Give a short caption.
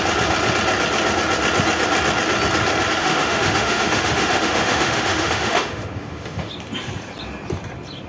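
Acme 565 lightweight free-arm domestic sewing machine with an oscillating hook, running steadily as it stitches fabric.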